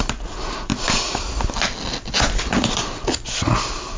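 Hands handling and opening a cardboard box: irregular scraping, tapping and rustling of cardboard, with a few sharper clicks.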